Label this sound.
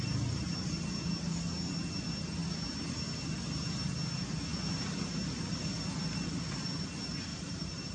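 engine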